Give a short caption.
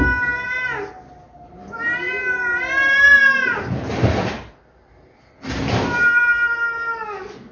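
Two domestic cats in a fight standoff, yowling at each other. About seven long, wavering caterwauls follow one another, the threat calls of a territorial face-off, with a few short hisses between some of them.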